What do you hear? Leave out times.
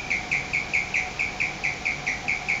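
Guinea pig chirping, the so-called singing.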